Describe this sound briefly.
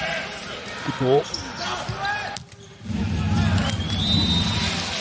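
Indoor volleyball arena: steady crowd noise with the ball's impacts, the ball bouncing on the court and being struck in a rally.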